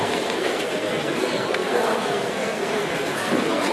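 Steady, indistinct hubbub of many voices in a large hall full of people.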